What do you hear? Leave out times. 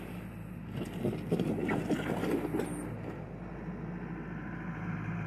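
John Deere 60G compact excavator's diesel engine running under hydraulic load, rising and strengthening as the boom and bucket work and easing off in between. The bucket scrapes through soil.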